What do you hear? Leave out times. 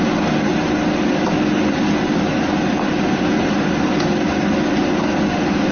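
A steady kitchen hum, with a fan-like drone and a low tone, over a pan of chicken-wing and potato curry simmering, with a few faint pops and clicks.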